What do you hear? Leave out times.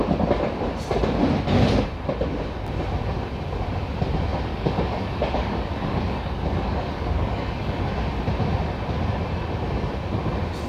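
Passenger train coaches running at speed, heard from an open doorway: a steady rumble and clatter of wheels on rail. A few louder clattering surges stand out.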